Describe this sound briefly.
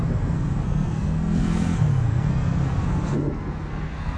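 Road traffic going past close by: the engines of a truck, cars and a bus rising and falling over a steady rush of tyre and wind noise.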